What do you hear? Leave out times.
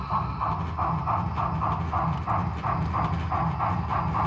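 Sound decoder in a Broadway Limited HO-scale steam locomotive playing steady, rhythmic steam chuffing with hiss as the train runs, from the locomotive's small onboard speaker.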